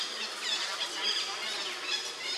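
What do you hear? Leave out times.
Baby monkey squealing: a rapid string of short, high-pitched squeals.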